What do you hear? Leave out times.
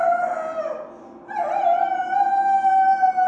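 A voice howling three long, drawn-out howls.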